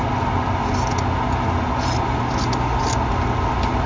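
Scissors cutting through eyelet lace fabric: several faint, short snips spread over a few seconds.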